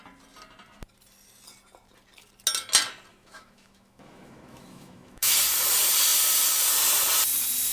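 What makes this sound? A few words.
plasma cutter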